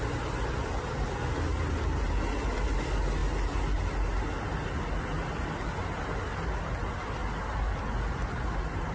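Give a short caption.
Steady rumble of distant road traffic.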